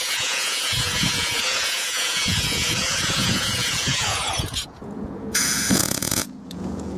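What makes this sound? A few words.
power tool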